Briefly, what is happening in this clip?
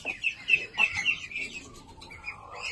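A flock of young white Muscovy ducklings peeping without pause, many quick high-pitched peeps overlapping.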